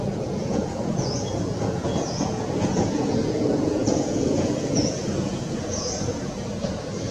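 Birds chirping outdoors: short, high chirps repeating about once a second, over a steady low background rumble.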